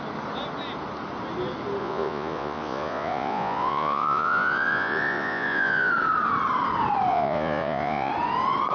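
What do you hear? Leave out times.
An emergency vehicle siren wailing.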